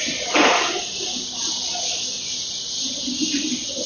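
Chalkboard duster wiping chalk off a blackboard: a steady scrubbing hiss, with one sharper, louder stroke about half a second in.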